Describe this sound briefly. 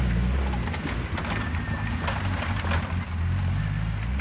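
Jeep CJ-7 engine running under load while driving off-road in snow, the revs rising and falling repeatedly as it climbs and turns.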